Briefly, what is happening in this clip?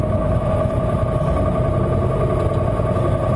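Garden pulling tractor's engine running steadily at close range.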